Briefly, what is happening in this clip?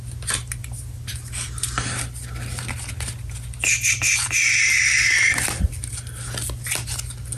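Stack of cardboard football trading cards being slid and flipped through by hand: faint clicks and rubs of card on card.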